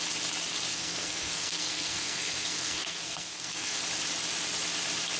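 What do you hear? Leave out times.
Diced onions sizzling in olive oil in a nonstick frying pan as they sweat, with a steady frying hiss.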